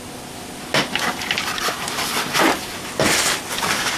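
Small handling sounds on a workbench: a sharp tap about a second in, a brief swish, then soft rustling of a cloth wiping the dirty Glock striker parts.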